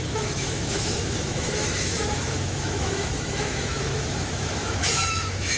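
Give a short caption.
A long freight train of steel hopper wagons rolls past close by.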